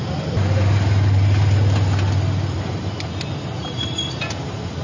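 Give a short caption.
Steady low hum of street traffic.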